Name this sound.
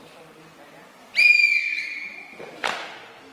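whistle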